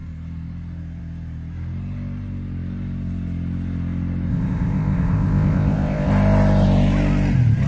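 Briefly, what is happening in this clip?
ATV engine running as the quad drives across a field, growing steadily louder as it comes closer, with the engine note rising near the loudest point.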